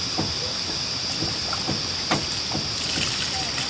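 Water running steadily out of the end of a black plastic water pipe onto muddy ground, with a few faint ticks and a steady high-pitched tone underneath.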